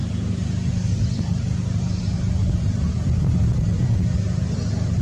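Steady low rumble that holds at an even level, with no distinct calls or knocks standing out.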